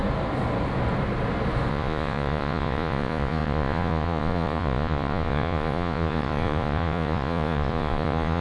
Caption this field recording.
From the station hall, Through the underground road, Walk to the station platform